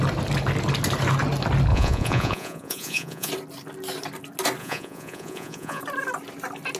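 Metal spatula stirring chicken curry in a steel kadhai, with clinks and scrapes against the pan and a sharp knock near the middle. The curry is simmering under the stirring. A steady background noise stops about two seconds in.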